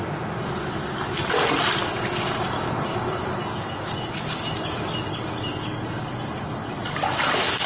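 A hooked fish splashing at the water's surface as it is reeled in: one splash about one and a half seconds in, then a louder burst of thrashing beside the boat near the end.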